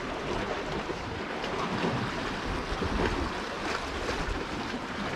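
Sea waves washing steadily, with wind rumbling on the microphone.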